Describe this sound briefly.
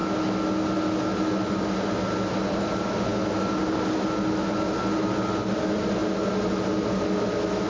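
Station machinery of a 1979 Montaz Mautino six-seat gondola lift running, with cabins moving through the station: a loud, steady mechanical drone with a constant hum at several pitches.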